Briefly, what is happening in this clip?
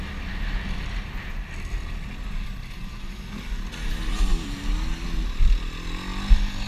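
Motocross dirt bike engine revving up and falling off again and again as it is ridden over the track, with heavy wind rumble on a helmet-mounted microphone.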